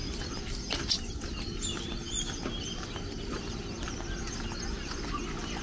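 Roadside outdoor ambience: a steady low rumble with a faint hum, birds chirping, and two sharp clicks a fraction of a second apart about half a second in.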